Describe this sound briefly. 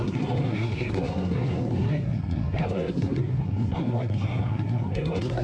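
People talking over a steady low engine rumble.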